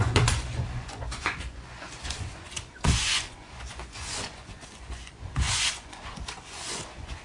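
Hands rubbing and pressing a sticky Chalk Couture adhesive transfer against a cloth to 'fuzz' it, taking off some of its tack: dull bumps on the table at first, then several short scratchy rubbing swishes a second or so apart.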